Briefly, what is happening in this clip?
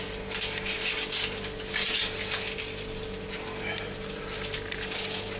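Scattered light taps and clicks of hands and a knife working at a kitchen cutting board, some in small clusters, over a steady low electrical hum.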